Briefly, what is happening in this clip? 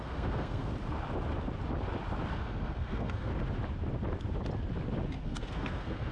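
Steady wind buffeting the microphone of a GoPro Hero 10 action camera moving at about 14 mph, a loud rushing noise heavy in the low end.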